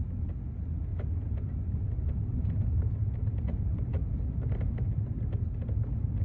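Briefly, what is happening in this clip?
City bus heard from inside while driving: a steady low engine and road rumble.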